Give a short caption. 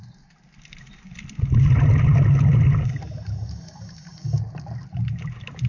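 A scuba diver's regulator breathing cycle, heard underwater.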